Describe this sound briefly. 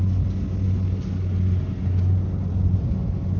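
Kubota combine harvester's diesel engine running steadily under load as it cuts rice, a low drone with the clatter of the machinery.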